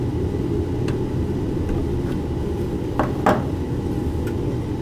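Small metal clicks of a hand driver bit working screws into the regulator and diode assembly inside a Delco alternator's aluminium end housing, ending in two sharp clinks about three and a half seconds in, the second the loudest, over a steady low hum.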